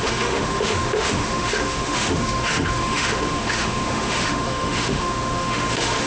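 Cover of a boat's air-conditioning seawater strainer being turned back on by hand: a run of small irregular clicks and rubbing from the lid and its threads, over a faint steady hum.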